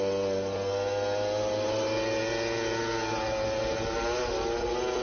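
MotoGP racing motorcycle engine running at high revs. Its pitch holds steady, rising slightly and dipping a couple of times.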